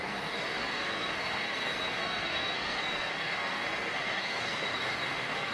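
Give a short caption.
Twin Rolls-Royce Trent 800 turbofans of a Boeing 777-200ER at takeoff thrust: a loud, steady jet roar with a high fan whine over it, through the takeoff roll, liftoff and climb-out. The roar eases a little in the later part.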